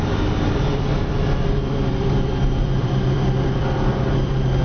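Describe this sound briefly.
Lotus Elise engine heard from inside the cabin under load on track.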